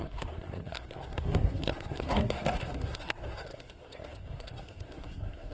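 Wind buffeting a paraglider's body-mounted camera microphone in flight: gusting rushing noise with scattered crackles and clicks, and one sharp click about halfway through.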